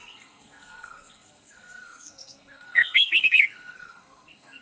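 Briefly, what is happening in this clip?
Red-whiskered bulbul calling.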